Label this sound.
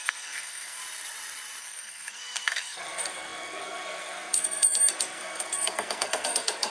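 chipping hammer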